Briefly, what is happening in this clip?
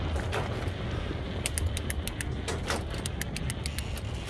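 Wind buffeting a helmet-mounted phone's microphone in a steady low rumble while walking along a marina's floating dock.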